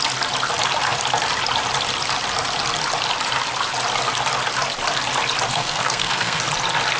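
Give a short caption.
Small bamboo tabletop fountain running: a steady trickle of water falls from a bamboo spout onto pebbles in a bowl. A low hum runs underneath.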